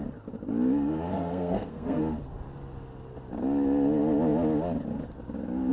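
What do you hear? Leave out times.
Off-road enduro motorcycle engine revving in repeated bursts of throttle, its pitch rising and falling with each burst. There are quieter off-throttle stretches in between.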